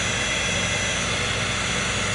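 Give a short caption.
Small handheld heat gun running: a steady blowing hiss from its fan and heating element, with a faint hum underneath.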